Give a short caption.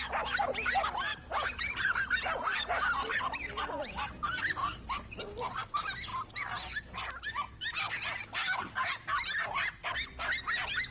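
A pack of dogs barking and yapping rapidly and without pause, several voices overlapping, as they hold a lizard at bay and attack it.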